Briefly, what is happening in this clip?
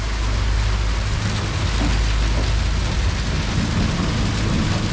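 A boat under way in a storm: the steady rush of rain and wind over the low, constant drone of its twin outboard engines.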